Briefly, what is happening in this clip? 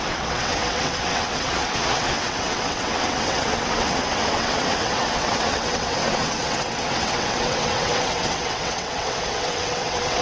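O gauge Lionel model train running steadily around the layout track, a continuous whirring rumble of metal wheels on rail and the electric motor.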